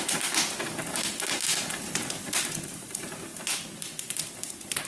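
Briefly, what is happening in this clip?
Wood fire crackling steadily: dense, irregular sharp pops and snaps from burning twigs and branches, over a soft low hiss of the flames.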